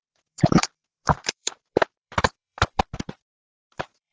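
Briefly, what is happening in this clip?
Scattered plastic clicks and knocks from a truck's glovebox assembly being pushed and snapped back into the dashboard.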